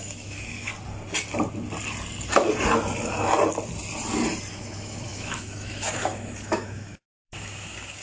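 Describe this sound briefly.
Long steel spoon scraping and clinking against a metal cooking pot as thick chicken gravy is stirred and turned, in irregular knocks and scrapes.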